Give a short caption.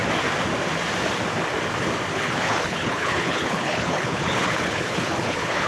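Hot-spring geyser spouting: a steady rush and splash of boiling water jetting from a rocky pool.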